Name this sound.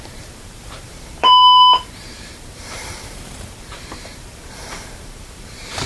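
defibrillator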